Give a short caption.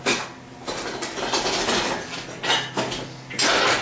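Irregular metal clattering, rattling and knocking as an engine stand carrying an engine is wheeled on casters across a concrete garage floor.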